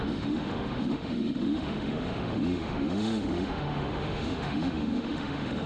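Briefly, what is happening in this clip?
Dirt bike engine running under load on a trail, its pitch rising and falling again and again as the throttle is rolled on and off, with occasional knocks and clatter from the bike.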